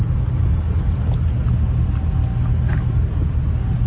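Steady low background rumble, with a couple of faint clicks.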